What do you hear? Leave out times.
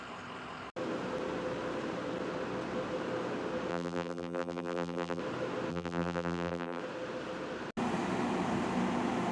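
Large emergency vehicles' engines running steadily, heard in several short clips that change suddenly.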